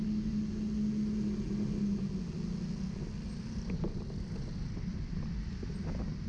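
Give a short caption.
Steady drone of congested road traffic: car, jeepney and motorcycle engines running close by as the traffic creeps along.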